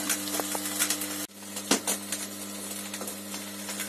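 Electric drive motor and worm gearbox of a coal boiler's screw feeder running with a steady hum, with scattered light clicks and ticks. The auger's broken flight has just been rewelded.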